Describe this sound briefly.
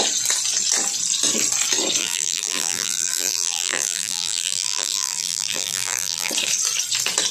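Cubed pork belly sizzling in its own rendering fat in a metal wok: a steady hiss with frequent sharp pops and clicks as a metal spatula scrapes and turns the pieces against the pan.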